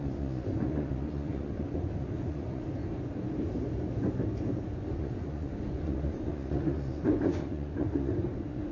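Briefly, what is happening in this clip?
Siemens Nexas electric train running, a steady rumble of wheels and motors heard from on board.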